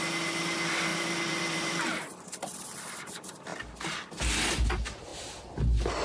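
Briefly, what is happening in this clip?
Paper towel rubbing oil finish onto a turned wooden pepper-mill base on a Laguna 15/24 lathe, with small handling clicks.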